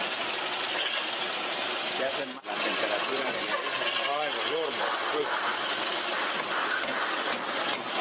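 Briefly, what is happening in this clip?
Hydraulic oil press running with a steady mechanical noise as it builds pressure, under indistinct talk.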